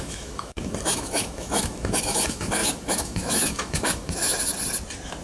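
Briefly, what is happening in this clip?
Ballpoint pen drawing on paper.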